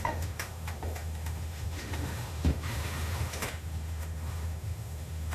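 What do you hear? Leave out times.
Kitchen work: a steady hiss with scattered light clicks of utensils against a pot or bowl, over a constant low hum.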